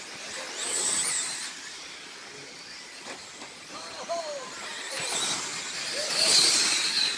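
Electric 1/10-scale RC stadium trucks racing, their motors and gears whining. The sound swells as trucks pass close, once about half a second in and again near the end.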